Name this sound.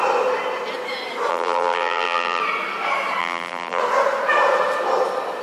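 dog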